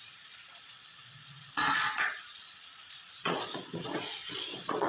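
Diced potatoes and onions sizzling in oil in a frying pan. There is a short clatter about two seconds in, and from about three and a half seconds a wooden spatula scrapes and stirs them in repeated strokes.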